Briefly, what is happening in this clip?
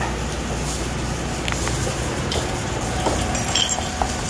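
Chef's knife mincing shallot on a wooden cutting board.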